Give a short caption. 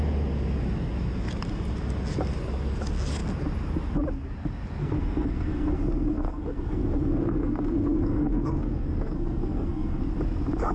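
City street traffic heard from a moving bicycle: a steady mix of road noise and low rumble.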